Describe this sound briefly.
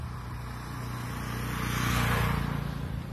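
A motor vehicle driving past.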